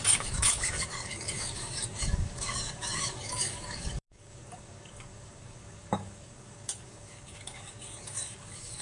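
A spoon stirring and scraping quickly around a kadai of boiling gravy, mixing in cornflour slurry so it thickens without lumps. After a sudden cut about halfway, only faint simmering and a few single taps remain.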